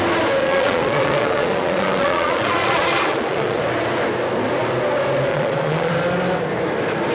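A field of IndyCars' Honda V8 engines running together as the cars roll off at low speed. Several engine notes overlap, each wavering up and down in pitch as the cars are blipped and revved.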